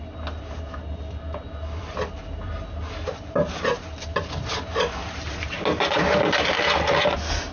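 A metal spreading knife scrapes and taps as epoxy is spread on a backing plate. About six seconds in comes a louder stretch of scraping and rubbing that lasts about a second and a half.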